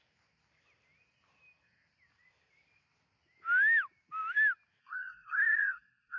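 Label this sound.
whistling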